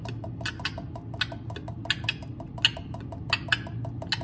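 Homemade vocal beatboxing: an even rhythm of quick mouth clicks with sharper, hissing snare-like accents a little more than once a second.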